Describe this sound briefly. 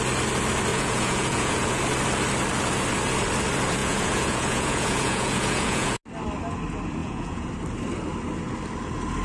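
Tractor engine running steadily at road speed, a constant low drone under heavy wind and road noise heard from the driver's seat.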